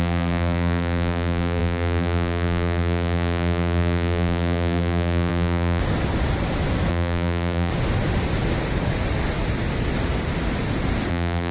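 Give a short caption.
Turbulent brown river water rushing and churning out through the sluice gates of a movable weir: a loud, steady rush of white water.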